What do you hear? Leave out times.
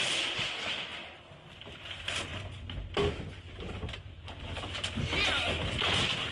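Renovation debris being unloaded and dumped.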